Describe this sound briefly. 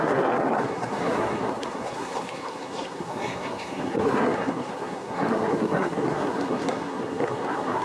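Gusty wind buffeting the microphone, with small waves lapping and indistinct voices.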